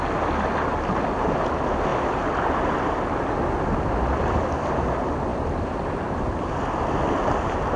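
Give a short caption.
Small sea waves washing against breakwater rocks in a steady rush, with wind buffeting the microphone.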